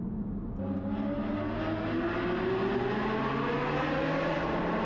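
Ferrari 458's naturally aspirated V8 with a Novitec full exhaust accelerating hard, its note rising steadily in pitch from about a second in.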